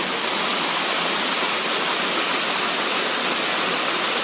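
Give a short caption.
Small waterfall pouring down a rock face into its plunge pool: a steady, unbroken hissing rush of falling water.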